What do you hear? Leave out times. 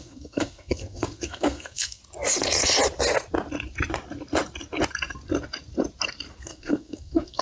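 Close-miked chewing of kimchi-braised pork ribs.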